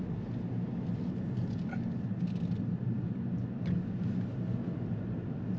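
Steady road and engine rumble inside a moving car's cabin, with a couple of faint clicks.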